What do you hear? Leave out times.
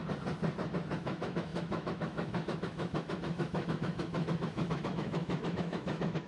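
Small steam tank locomotive working a passenger train as it approaches.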